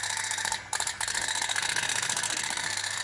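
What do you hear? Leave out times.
Toy boats running in a tray of water: the rapid metallic putt-putt rattle of a candle-heated tin pop-pop steam boat, mixed with a small battery-driven DC motor in a toy boat. The sound is steady, with a few brief breaks.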